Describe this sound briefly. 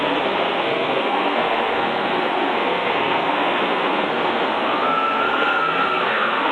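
White-water river rapids rushing steadily and loudly over rocks.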